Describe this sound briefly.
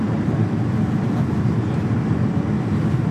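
Steady cabin noise of a jet airliner in flight: a low, even drone of engines and air rushing past the fuselage, heard from inside the cabin.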